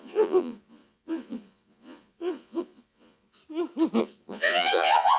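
Short bursts of stifled, gasping laughter, breaking into high-pitched laughing near the end.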